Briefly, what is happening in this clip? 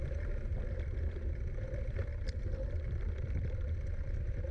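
Steady rumble of wind on the microphone and tyre noise from a mountain bike being ridden, with a few sharp clicks from the bike.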